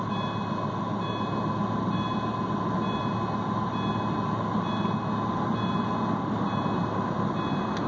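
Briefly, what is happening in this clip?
Car engine idling steadily, heard from inside the cabin, with a thin steady whine above the engine note. The engine is at full operating temperature, coolant around 215°F, just short of the point where the electric radiator fan cuts in.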